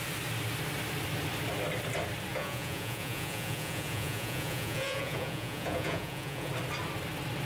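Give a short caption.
Oil and onion slices sizzling in a hot skillet over a gas burner.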